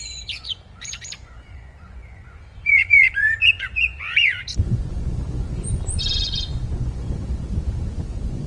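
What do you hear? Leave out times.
Songbirds chirping, with short rising calls and several rapid trills.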